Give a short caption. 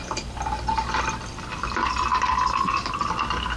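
Water pouring from a plastic water bottle into a stemless glass packed with ice cubes, trickling and splashing over the ice.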